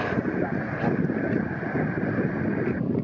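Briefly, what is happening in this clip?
Jet engines of a Ryanair Boeing 737 airliner running as it lands, a steady noisy rush with wind on the microphone.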